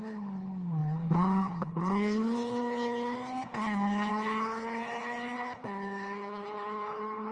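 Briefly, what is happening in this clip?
Rally car engines revving hard, the pitch climbing and dropping with each gear change as the cars accelerate along the stage.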